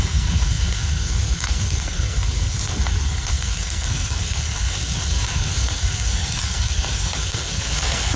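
Paneer tikka skewers on a charcoal grill, with scattered small crackles and pops from the hot coals and ghee-basted food, over a low steady rumble.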